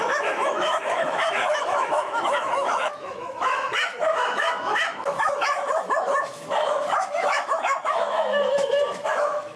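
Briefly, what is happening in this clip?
Many dogs barking and yipping over one another in a continuous din, with a few short lulls.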